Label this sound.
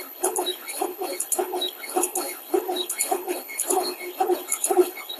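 computer mouse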